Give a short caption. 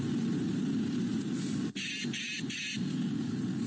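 Car cabin noise from a dashcam recording in city traffic: a steady low engine and road rumble.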